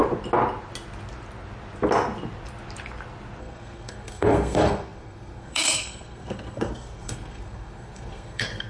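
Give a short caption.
Glass pint canning jars and a stainless steel bowl clinking and knocking as roasted, peeled green peppers are packed into the jars by hand: irregular light knocks, some with a short glassy ring.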